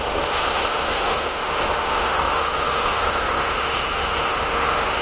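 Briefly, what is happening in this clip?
Several snow bikes (dirt bikes fitted with Timbersled track kits) climbing a steep snow slope together, their engines droning steadily at high revs with overlapping engine notes.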